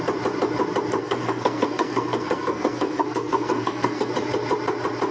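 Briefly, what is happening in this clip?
Milling machine running with a steady hum and a fast, regular pulsing as its improvised 1 mm cutter cuts a narrow groove into a metal workpiece.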